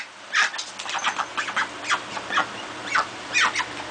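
Domestic duck quacking in short, repeated calls, coming irregularly two or three times a second as it spars with a cat.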